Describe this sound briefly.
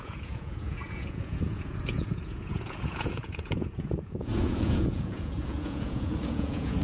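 Wind buffeting the microphone: a heavy, uneven low rumble that swells and drops in gusts.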